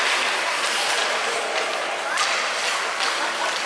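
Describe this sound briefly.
Youth ice hockey play on a rink: skate blades scraping and carving the ice, with repeated clicks and clatter of sticks on the ice.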